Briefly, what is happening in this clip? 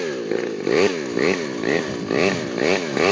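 Radio-controlled airboat's small combustion engine and caged propeller, revving up and down over and over.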